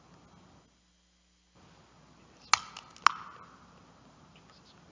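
Two sharp clinks about half a second apart, each with a brief ring, over quiet church room tone, after a moment where the sound drops out completely.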